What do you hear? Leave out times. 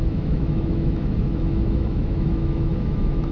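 Steady rumble of an Airbus A320's engines and airframe heard from inside the cabin while taxiing.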